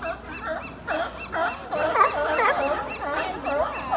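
California sea lions barking, many short calls overlapping, coming thickest in a quick series of about three a second from about one and a half seconds in.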